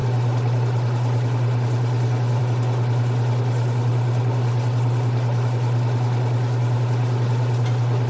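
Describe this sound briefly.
Restored 1978 Maytag LA806 belt-drive washing machine running through its cycle, its motor giving a steady, unchanging low hum under a wash of mechanical noise.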